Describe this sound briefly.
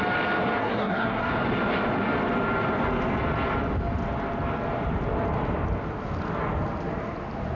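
Boeing 777-300ER's GE90-115B turbofan engines climbing out after takeoff: a loud, steady jet rumble with a fan whine that slowly falls in pitch as the airliner passes and moves away.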